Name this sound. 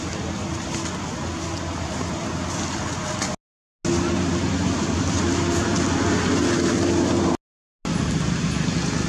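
ambient noise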